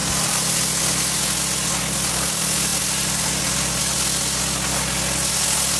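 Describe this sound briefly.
Yeswelder Cut-65DS air plasma cutter on an Arcdroid CNC cutting 3/16-inch mild steel plate: a steady hiss of the arc and air over a steady low hum. It is cutting at 55 amps and 55 psi, settings that soon gave trouble penetrating the plate.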